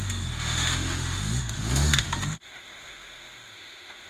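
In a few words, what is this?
car engine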